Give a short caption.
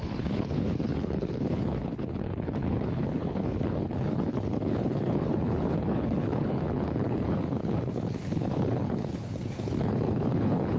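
Wind rushing over the microphone of an open bass boat at about 85 mph, with the Mercury 300R outboard at full throttle underneath on a top-speed run. The rush dips briefly a few times.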